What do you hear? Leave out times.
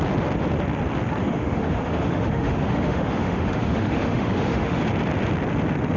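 Loud, steady wind buffeting the microphone, a dense low rumble with no distinct events.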